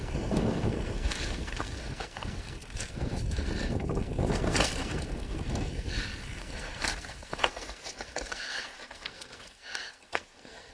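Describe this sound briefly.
Mountain bike riding down rocky singletrack: wind buffeting the GoPro's microphone and the rumble of tyres over rock and gravel, with frequent sharp clicks and rattles from the bike.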